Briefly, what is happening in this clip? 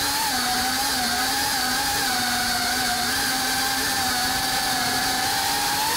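FPV racing quadcopter's brushless motors and propellers whining steadily at cruising throttle, heard from the onboard camera.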